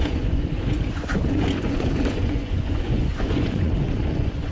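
Wind buffeting an action camera's microphone as a 2017 Whyte T-130S full-suspension mountain bike rolls down a dirt trail. Under it is a steady rumble from the tyres and bike, with a few sharp knocks and rattles as it hits bumps.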